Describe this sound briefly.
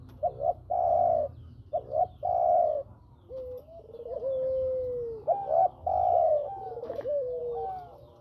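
Spotted dove (tekukur) cooing over and over: a steady run of short, rough coo phrases, some ending in a falling note.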